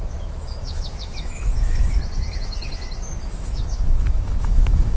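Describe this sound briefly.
Songbirds singing in short phrases.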